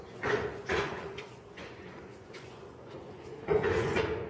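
Four loud clanks and bangs from around a subway refuse train's container cars, over a steady hum.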